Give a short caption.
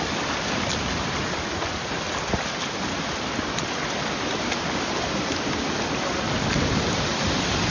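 Steady wash of sea water and surf at an ocean rock pool, with wind buffeting the microphone and a few faint splashes.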